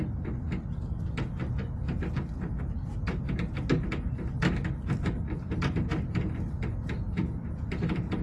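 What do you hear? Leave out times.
Chickens pecking, a dense run of quick, irregular taps and clicks on a hard surface.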